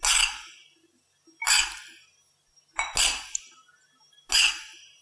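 Metal spoon clinking against the bowls as flour is scooped out and dropped in, four short clinks about a second and a half apart, the third one a quick double tap.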